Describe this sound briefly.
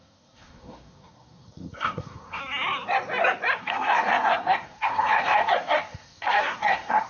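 Puppies barking and yapping at each other through a chain-link fence in rapid runs of short barks, with pauses.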